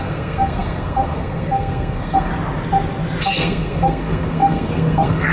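Birds calling: a short, sharp, high squawk right at the start and another about three seconds in, over a faint steady low hum.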